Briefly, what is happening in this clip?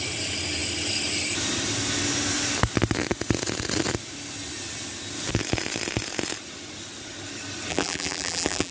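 Electric welding of steel leaf-spring seats onto a truck's front axle housing.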